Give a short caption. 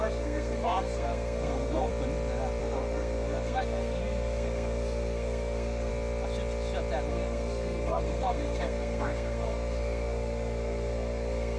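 Steady hum of a McGraw 8-gallon oil-free air compressor running while a tire is aired up through the hose.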